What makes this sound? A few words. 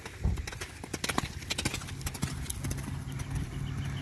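horse hooves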